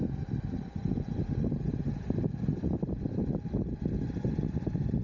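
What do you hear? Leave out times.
Electric skateboard rolling on an asphalt road: a continuous rough rumble from the wheels on the road surface that swells and eases, with a faint steady whine above it.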